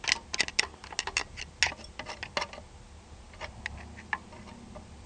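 Screwdriver tip ticking and scraping irregularly against the metal cooling fins of a lawn tractor's air-cooled engine as it digs out packed mouse-nest debris.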